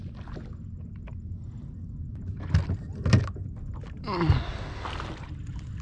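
Steady wind and water noise around a small boat, with two sharp knocks a little after two and a half seconds in and a short sound falling in pitch about four and a half seconds in.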